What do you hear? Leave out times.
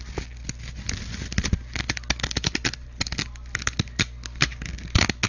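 Fingernails rapidly scratching and tapping a black textured pad held right against a condenser microphone, a dense, irregular stream of crackly scratches and ticks.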